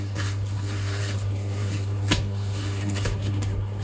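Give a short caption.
Chicken drumstick being pressed and rolled in dry breadcrumbs by a gloved hand: soft, irregular rustling and crunching of the crumbs. A steady low hum runs underneath.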